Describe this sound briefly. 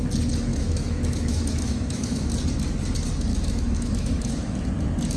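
Steady rush of air with a low hum from an extraction blower drawing air through a mobile spray booth and its flexible duct hose, with irregular light crackling over it.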